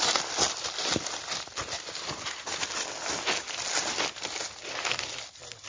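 Footsteps of several people crunching through dry fallen leaves over loose stones, an irregular run of crackling steps.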